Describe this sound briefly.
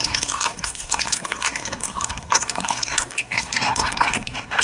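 Close-up biting and chewing of pizza crust: a continuous stream of crisp crunches and crackles as the crust is bitten and chewed.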